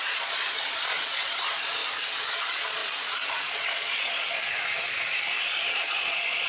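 Potato sticks frying in a little oil in an aluminium kadai: a steady sizzle, with a wooden spatula stirring them at the start.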